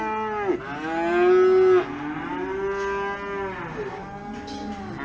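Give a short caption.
Several cattle mooing: long, drawn-out calls, some overlapping.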